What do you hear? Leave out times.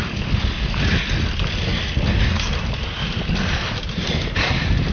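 Mountain bike descending a dirt singletrack at speed: wind buffets the microphone in a loud, gusty rumble over the hiss of tyres on dirt, with a few short knocks as the bike hits bumps.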